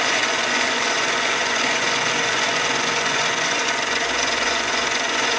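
Mini lathe running steadily with an aluminium workpiece spinning in its chuck, while a 5000-grit foam sanding pad is pressed against it to polish the surface.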